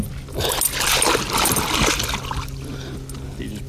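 A burst of splashing and rattling from about half a second to two seconds in, as a northern pike held in a landing net is unhooked from a bucktail with pliers. A faint steady low hum lies underneath.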